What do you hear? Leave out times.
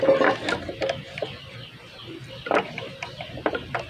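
Saw chain being fitted by hand onto a Stihl guide bar, its metal links clicking and rattling against the bar in scattered clicks with short pauses between.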